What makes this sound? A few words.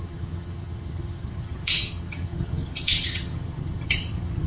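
hand tool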